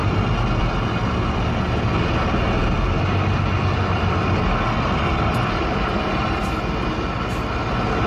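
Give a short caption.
Diesel semi-truck engine running steadily, heard from inside the cab.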